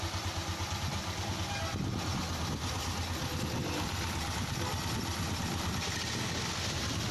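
Suzuki Raider J 110's single-cylinder four-stroke engine running steadily just after being started, with a fast, even pulse, on its first run with a newly fitted 57 mm cylinder block.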